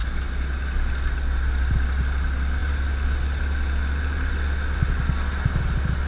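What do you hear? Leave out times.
Vintage Dodge Power Wagon truck driving a farm trail: a steady low engine and drivetrain rumble.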